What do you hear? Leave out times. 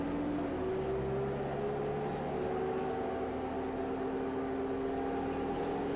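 2005 New Flyer D40LF city bus heard from inside the cabin, its Cummins ISL straight-six diesel pulling the bus along.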